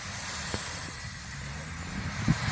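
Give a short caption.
A 4x4 SUV's engine working under load as it ploughs through deep snow, with its tyres churning and hissing in the snow.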